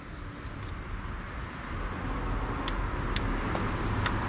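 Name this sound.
car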